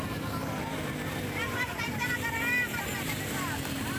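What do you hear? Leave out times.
Many motor scooters' small engines running together in a slow, crowded queue, a steady hum with the chatter of a crowd's voices over it.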